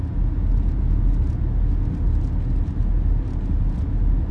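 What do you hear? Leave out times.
Car driving through a road tunnel, heard from inside the cabin.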